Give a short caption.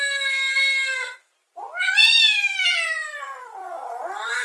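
A cat yowling: four long, drawn-out calls with short silent gaps between them.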